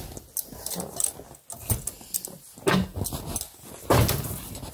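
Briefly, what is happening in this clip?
Birch firewood logs being tossed and set onto a stacked sled load.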